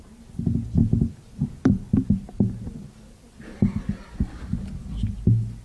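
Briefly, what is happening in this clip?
Irregular low thumps and knocks close to a pulpit microphone: the mic and things on the wooden pulpit being handled.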